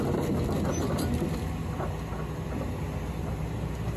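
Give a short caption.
Caterpillar excavator's diesel engine running while it demolishes a house.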